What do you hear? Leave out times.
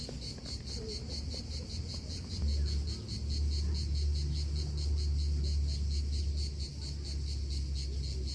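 Insects trilling steadily in a high, rapidly pulsing band, under a low rumble.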